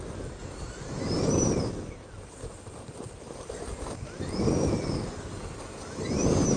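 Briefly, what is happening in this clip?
Zero SR electric motorcycle's motor whining up and down in pitch several times as it speeds up and slows at a crawl through a parking garage. A swell of tyre and air noise comes with each burst of speed, and the whole sound is faint.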